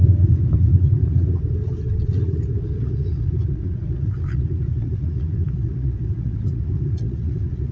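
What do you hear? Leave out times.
Steady low rumble of a sightseeing bus's engine and tyres on the road, heard from inside the cabin while it drives.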